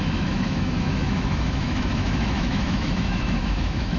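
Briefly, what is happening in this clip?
Freight cars of a Union Pacific train rolling past: a steady, loud rumble and rattle of steel wheels on the rails.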